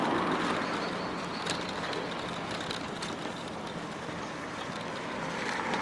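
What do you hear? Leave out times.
Motorcycle engine running while riding along a road, over a steady rush of wind and road noise.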